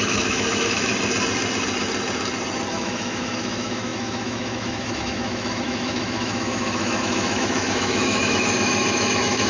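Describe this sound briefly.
Kasto SSB-A2-CNC-CC automatic vertical band saw running, its blade cutting through rectangular steel tubing.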